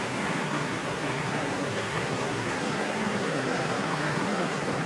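Steady rushing of water churned up by a large ship's propeller wash, an even hiss with no crashes or knocks.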